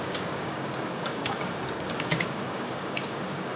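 Irregular clicks of a computer mouse and keyboard, about a dozen over a few seconds, some in quick runs, over a steady faint hiss.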